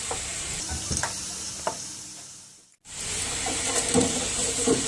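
Blanched almonds frying in hot oil in a stainless steel pan: a soft, steady sizzle with a few light clinks of a metal skimmer against the pan. The sound fades out a little after two and a half seconds in and comes back half a second later.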